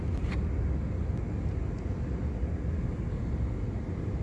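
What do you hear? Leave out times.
Steady low roar inside the cabin of an Airbus A319 in flight, the engine and airflow noise heard from a passenger seat.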